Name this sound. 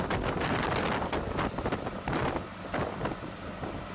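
wind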